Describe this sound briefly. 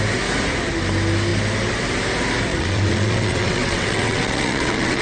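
A Shaktiman truck's diesel engine revving up and down under heavy load while its rear wheels spin in deep mud.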